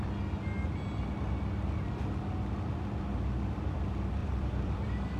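Steady low background rumble and hum, with a few brief, faint high pings.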